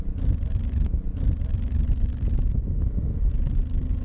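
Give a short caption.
A motorcycle's engine running as the bike speeds up, mixed with heavy, uneven wind rumble on the on-board microphone.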